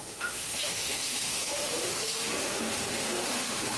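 Breaded chicken cutlets deep-frying in hot coconut oil in a kadai: a steady sizzle with fine crackles, growing louder about half a second in.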